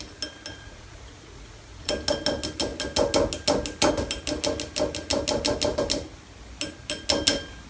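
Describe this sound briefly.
A saucepan knocked and shaken against a plastic strainer over a bowl as the last of the coffee-and-rice liquid is drained.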